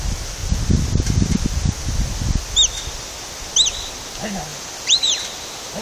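Low rumbling wind buffeting on the microphone for the first couple of seconds, then three short whistled notes, each rising and falling in pitch, about a second apart; the last is the loudest.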